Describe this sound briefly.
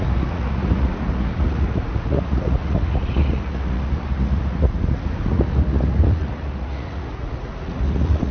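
City road traffic heard while riding a bicycle: a steady low rumble of cars.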